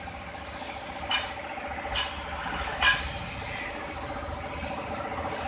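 Three sharp knocks on a tyre and steel wheel rim, about a second apart, while the tyre bead is being broken loose. High hissing comes and goes over a steady mechanical hum.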